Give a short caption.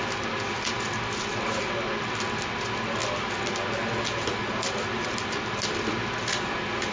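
Small scissors snipping repeatedly through the loops of a yarn pom-pom as it is trimmed into a ball: an irregular run of short, crisp snips.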